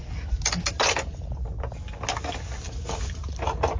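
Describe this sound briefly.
Scattered light clicks and clacks of toy pieces being handled and knocked together during play, over a low steady hum.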